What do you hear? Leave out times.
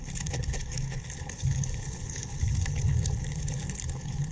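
Underwater sound heard through a camera housing: a steady crackle of many short clicks over a low, uneven rumble of moving water.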